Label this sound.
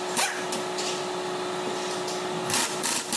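machine hum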